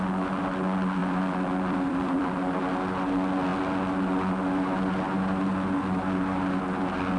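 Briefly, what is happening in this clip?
Air cushion vehicle's engine and propeller.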